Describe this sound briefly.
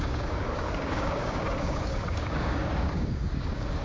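Wind rushing over a GoPro's microphone on a mountain bike riding a dirt trail, with steady tyre noise and small rattles and clicks from the bike.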